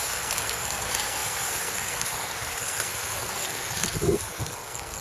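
Wind rushing over the microphone of a camera on a racing bicycle moving at speed in a bunch. It gives a steady rushing noise with a few faint clicks, and a short voice-like sound about four seconds in.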